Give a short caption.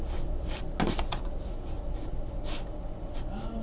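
Computer keyboard and mouse in use.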